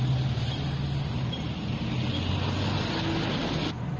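Street traffic with a bus passing close by, its engine running under a steady wash of road noise, and a faint high beep repeating about once a second. A rising hiss builds and cuts off abruptly about three and a half seconds in.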